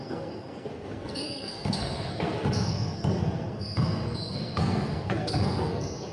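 Basketball bouncing on a gym floor in an irregular string of dribbles, with short high sneaker squeaks as players run.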